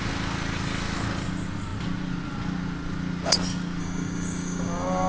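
A golf club strikes a golf ball once, a single sharp crisp click about three and a half seconds in. Near the end a voice calls out briefly.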